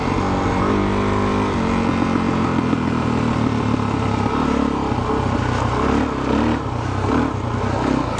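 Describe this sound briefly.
Suzuki DR-Z400SM's single-cylinder four-stroke engine heard from on board while riding a dirt trail, revs rising and falling with the throttle throughout.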